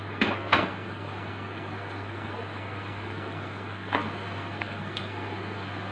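A metal wok set back down on the grate of a portable gas stove: two sharp clunks about half a second in, then a softer knock a few seconds later, over a steady low hum and hiss.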